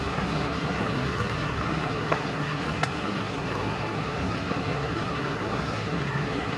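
Vehicle engine idling steadily with a low, even hum; two faint clicks about two seconds in.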